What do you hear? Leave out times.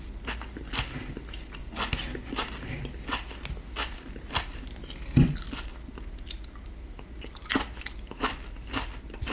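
Close-miked eating sounds: baked salmon and onions being chewed, with a fork clicking and scraping on the plate. A string of small clicks and crackles.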